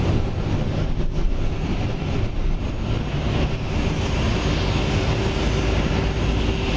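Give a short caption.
Boeing 777-200's twin turbofan jet engines at taxi power as the airliner taxis: a steady jet rumble.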